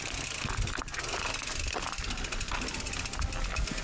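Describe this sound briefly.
Bicycle clattering over a rough dirt trail: scattered sharp clicks and knocks over a low rumble.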